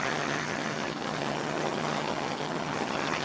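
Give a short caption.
Steady street traffic noise, with engines of passing road vehicles running together in one continuous wash of sound.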